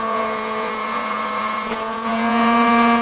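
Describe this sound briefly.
Homemade bench grinder driven by a 12-volt, 250-watt permanent-magnet DC motor, whining at a steady pitch while a steel knife blade is ground on its stone wheel. The hiss of steel on the stone comes in several passes.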